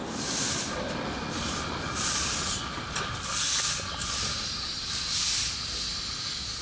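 Large twig broom sweeping stone paving: about six scratchy swishing strokes, unevenly spaced, the loudest a little under four seconds in.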